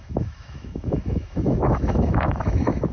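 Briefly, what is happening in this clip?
Wind buffeting the microphone in gusts.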